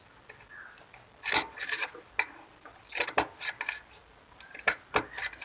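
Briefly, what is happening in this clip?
Small scissors snipping a series of short, unevenly spaced cuts into cloth. These are notches clipped into a stitched seam allowance so the fabric can turn and lie easily.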